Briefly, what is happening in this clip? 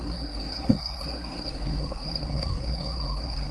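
Crickets trilling in a steady, high-pitched continuous drone, with a few brief sharper chirps or clicks over it.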